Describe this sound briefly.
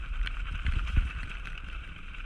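Mountain bike descending a rough dirt trail: tyres rumbling over rocks and ruts, with frequent irregular sharp knocks and rattles from the bike at bumps, over a steady high whir.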